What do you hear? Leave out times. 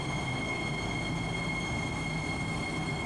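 Two Singapore MRT C151-series trains, a C151C with one-step braking and a C151A, braking into a station and drawing to a stop.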